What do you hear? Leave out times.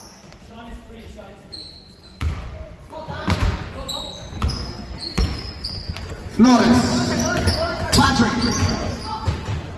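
A basketball bouncing on a hardwood gym floor during play, with shouting voices from players and spectators throughout.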